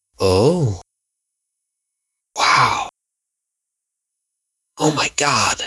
Speech > Solo speech
Oh! Wow!! OMG!!!
Different vocal expressions so simulate a character been suprised at something he sees. Made by R&B Sound Bites if you ever feel like crediting me ever for any of my sounds you use. Good to use for Indie game making or movie making. This will help me know what you like and what to work on. Get Creative!
Awe, Oh, OMG, Suprise, Suprised, Wow